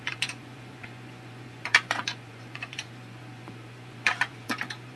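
Small plastic cream-blush pots clicking and tapping against each other as they are handled, in three short clusters of light clicks over a low steady hum.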